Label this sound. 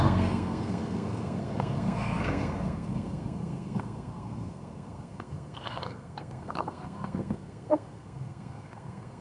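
motorcycle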